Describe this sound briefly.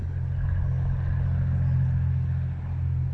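A steady low engine hum, unchanging in pitch.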